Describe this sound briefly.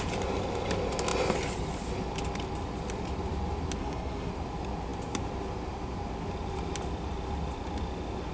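Distant front-loader garbage truck running steadily.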